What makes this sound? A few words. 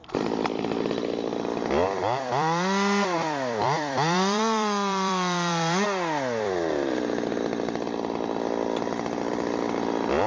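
chainsaw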